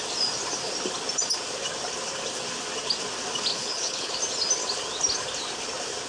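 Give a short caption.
Small songbirds calling in short, scattered high chirps over a steady background hiss. A few sharper, louder notes stand out.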